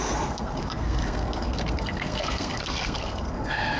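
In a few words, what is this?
water splash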